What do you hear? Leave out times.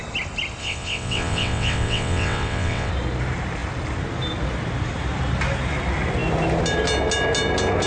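An electric street tram running and rattling over its rails as it passes.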